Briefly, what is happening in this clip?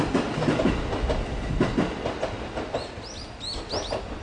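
Ome Line electric train running past, its wheels clicking over the rail joints in a steady rhythm that fades away as it leaves.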